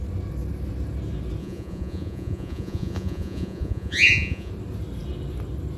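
A pet parakeet gives one short, loud screech about four seconds in, sweeping down in pitch. A steady low rumble runs underneath.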